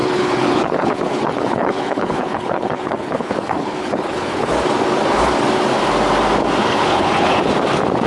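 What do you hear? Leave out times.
Tractor engine and road noise heard from inside the cab while driving.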